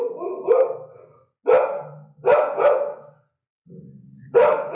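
A dog barking repeatedly in short, sharp barks: a quick run of barks at the start, then single and paired barks about a second apart.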